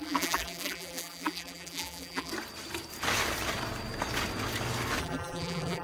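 Water rushing or pouring, starting suddenly about halfway through and carrying on steadily, after a few light knocks and clicks.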